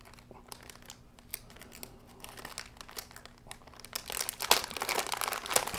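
A thin plastic packaging bag crinkling as it is pulled open and handled. There are faint scattered rustles at first, then louder, busier crinkling over the last second and a half.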